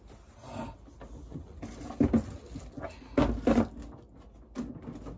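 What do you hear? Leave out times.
Hard plastic knocks and clatters as a water-holding appliance is opened by hand: its front panel is pulled off and parts are lifted out.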